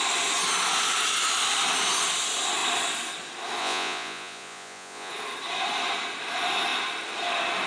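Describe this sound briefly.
JCUT 1330 woodworking CNC router running, its motors whirring steadily.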